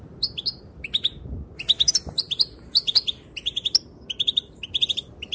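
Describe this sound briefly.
Female European goldfinch calling.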